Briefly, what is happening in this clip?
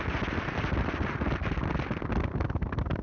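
Loud, steady wind buffeting on the microphone from a moving vehicle, with the vehicle's road noise underneath.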